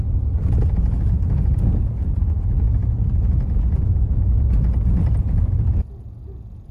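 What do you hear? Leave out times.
Car driving along a lane, heard from the vehicle: a steady low rumble of engine and tyres.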